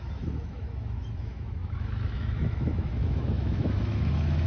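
Loud, steady low rumble of street traffic, a motor vehicle's engine running close by, mixed with wind on the microphone, growing a little louder near the end.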